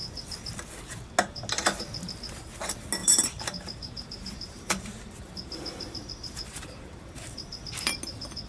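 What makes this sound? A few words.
hand tools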